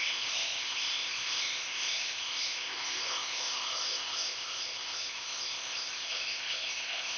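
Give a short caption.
Angle grinder grinding the edge of a steel disc-plough blade.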